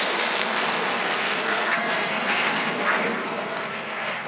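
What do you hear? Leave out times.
Loud, continuous jet noise from an F-16 fighter's Pratt & Whitney F100 turbofan as the jet flies its display overhead, with the pitch of the noise sliding as it passes.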